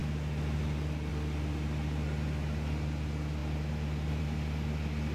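Light aircraft's engine and propeller in steady cruise, heard inside the cabin: a constant low drone with a deep hum.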